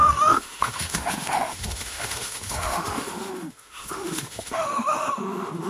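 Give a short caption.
Dogs growling in a play tug-of-war over a rope toy: long, steady growls.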